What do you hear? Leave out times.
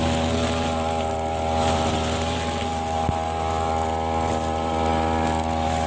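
Backpack brush cutter's small petrol engine running steadily at high throttle as its cutting head mows long, overgrown grass, with only slight dips in speed.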